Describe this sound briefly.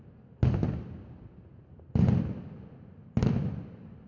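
Fireworks display: a dense crackling barrage and a quick volley of bangs.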